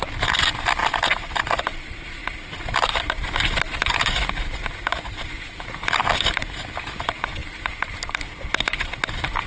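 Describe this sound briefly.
Mountain bike riding fast down a dirt trail: tyre noise on the dirt with many irregular rattles and clanks from the bike over bumps, and a low wind rumble on the microphone.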